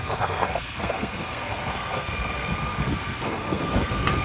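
Steady roar of a jet aircraft's engines running, with a constant high whine over it.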